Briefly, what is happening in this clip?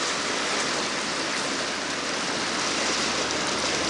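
Wind on the microphone and choppy river water lapping against a seawall.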